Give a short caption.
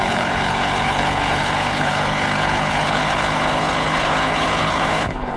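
Stock LT1 6.2-litre V8 of a Camaro SS 1LE pulling hard under acceleration, its pitch climbing slowly, heard from inside the cabin.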